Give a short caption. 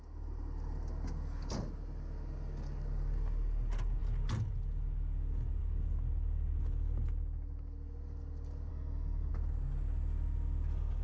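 Heavy truck's diesel engine idling steadily.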